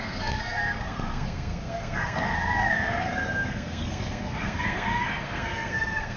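Roosters crowing, several crows one after another over a low steady rumble.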